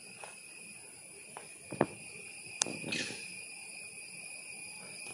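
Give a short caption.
Steady insect chorus from the surrounding forest, a constant high-pitched drone at several pitches.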